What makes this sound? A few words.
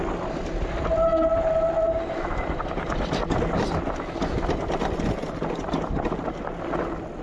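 bicycle brakes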